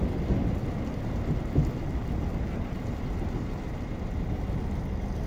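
Wind buffeting the microphone: a low, uneven rumbling hiss, with one short knock about one and a half seconds in.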